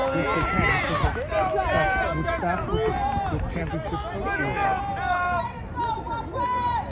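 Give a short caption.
Several voices of sideline spectators and players talking and calling out over one another.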